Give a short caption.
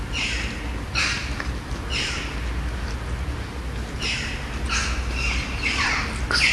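Birds calling outside.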